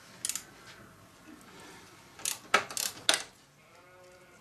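Sharp metallic clicks from a ratchet wrench and socket working a bolt on a dirt bike's top triple clamp: one click, then a quick cluster of five or six about halfway through. A faint, drawn-out pitched sound follows near the end.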